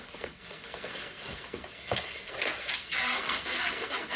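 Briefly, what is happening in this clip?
Packaging being handled: a clear plastic bag crinkling and rustling and polystyrene foam packing being pulled off an espresso machine, in spells with quieter pauses between, plus a few sharp knocks.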